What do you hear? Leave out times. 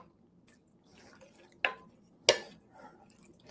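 Wooden spoon stirring thick, chunky tomato and black bean chili in an enameled pot: wet squelching and scraping, with several sharp clacks of the spoon against the pot.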